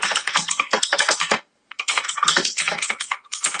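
Computer keyboard typing: two quick runs of key clicks with a short pause about one and a half seconds in.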